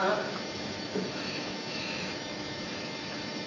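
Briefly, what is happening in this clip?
Steady electrical hum and hiss in the recording.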